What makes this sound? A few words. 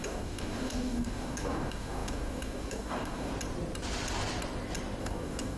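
flasher relay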